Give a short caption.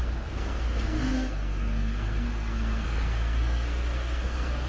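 Hong Kong double-decker tram running through city streets, heard on board: a steady rumble of its motors and wheels on the rails, mixed with surrounding road traffic.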